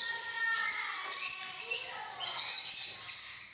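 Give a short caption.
Many small caged birds chirping at once, a dense, continuous stream of short high chirps overlapping one another.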